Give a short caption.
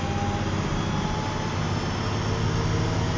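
Cummins ISC six-cylinder diesel engine of an MCW Metrobus double-decker bus running under way, with whining tones that drift slowly in pitch.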